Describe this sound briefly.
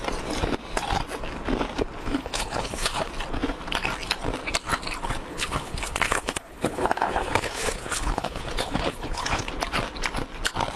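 Close-miked biting and chewing of a crunchy blue edible bowl, a dense run of crackling crunches.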